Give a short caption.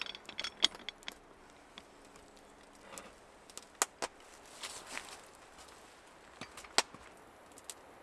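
A few knife strokes on a wooden cutting board.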